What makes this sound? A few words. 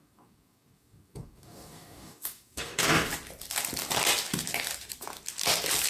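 plastic wrap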